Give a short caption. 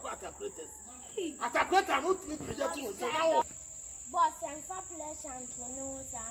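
People talking in conversation over a steady high-pitched chirring of insects that runs on without a break.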